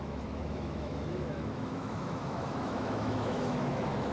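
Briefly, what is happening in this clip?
Highway traffic: a vehicle passes.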